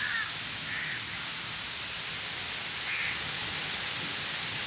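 A crow cawing three times in short calls over a steady background hiss.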